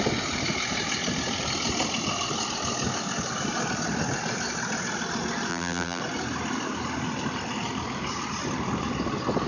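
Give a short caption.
Several pickup truck engines idling together, a steady mixed rumble.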